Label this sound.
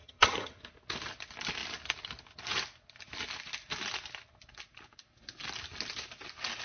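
packaging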